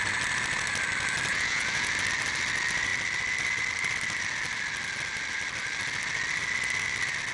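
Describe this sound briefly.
Small electric motor and gears of a radio-controlled mini car whining as it drives, the pitch wavering up and down with speed.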